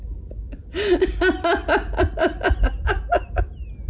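A person laughing, a quick run of breathy bursts at about four or five a second, starting about a second in and lasting about three seconds.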